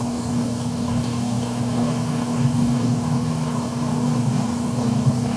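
A steady low hum with a constant pitch, with a few faint, short high chirps in the first half.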